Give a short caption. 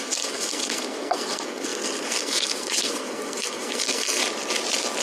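Hands in disposable gloves squeezing and shaping soft cheese cookie dough around a cream-cheese filling.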